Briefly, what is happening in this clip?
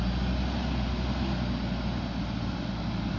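JCB 3DX backhoe loader's diesel engine running under load as the front bucket pushes and carries soil. The engine speed rises and falls as it works.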